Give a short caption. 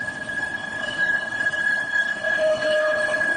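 Wheels of a TTC Flexity Outlook streetcar squealing against the rails as it rounds a curve. The squeal is steady and high-pitched.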